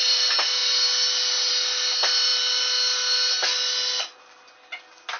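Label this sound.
car lift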